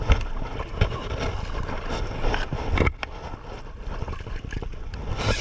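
Wind buffeting the microphone aboard a small fishing boat at sea, a steady rumbling hiss with a few sharp knocks. The hiss turns suddenly brighter and louder near the end.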